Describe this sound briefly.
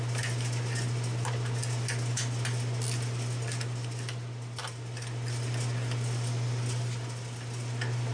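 Ratchet clicking and metal tool clinks as spark plugs are unscrewed with a spark plug socket and extension. A steady low hum from the shop's cooler runs underneath.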